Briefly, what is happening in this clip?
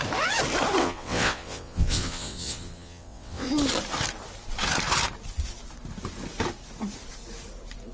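Paper and craft scraps rustling and crinkling as they are handled and gathered up off a carpeted floor, in many short bursts.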